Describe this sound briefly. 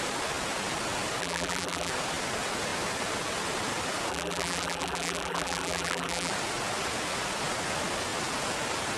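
Waterfall pouring and splashing over rock: a steady, even rush of falling water.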